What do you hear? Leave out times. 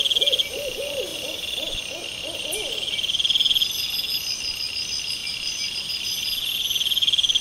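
A night chorus of crickets chirping: several pulsed trills at fixed high pitches repeat over and over.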